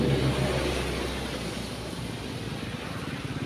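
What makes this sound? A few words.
vehicle engine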